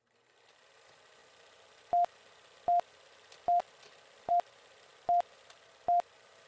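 Film countdown leader beeps: seven short beeps of the same single tone, evenly spaced about 0.8 seconds apart, starting about one and a half seconds in. They sit over a steady hiss with faint crackles.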